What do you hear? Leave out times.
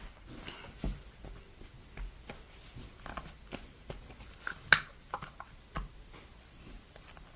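A plastic lid pressed and worked into slime on a wooden floor.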